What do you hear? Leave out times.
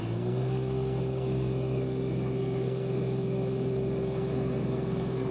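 Pronar 320A tractor's diesel engine running steadily under load while driving a rotary tiller through the soil.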